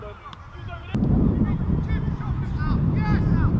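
Wind rumble on the microphone that grows louder about a second in, under a run of short, high, rising-and-falling calls. A sharp thud of a football being struck comes just before the end.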